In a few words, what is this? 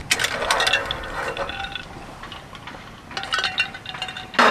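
tableware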